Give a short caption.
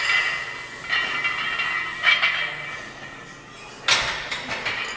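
Loaded barbell and iron plates clinking and rattling in a power rack during a heavy box squat, with one sharp metal clank.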